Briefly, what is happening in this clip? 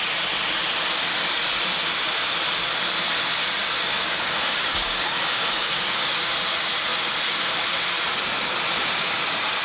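Norfolk & Western 611, a class J 4-8-4 steam locomotive, hissing steam steadily and loudly.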